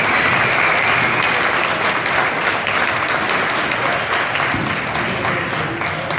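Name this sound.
applause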